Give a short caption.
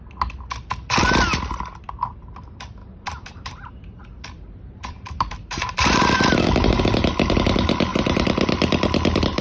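Miniature Shovelhead V-twin four-stroke gas engine model.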